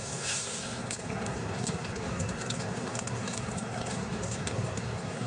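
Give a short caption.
Battered tempura deep-frying in a pot of hot oil: a dense sizzle full of small crackling pops.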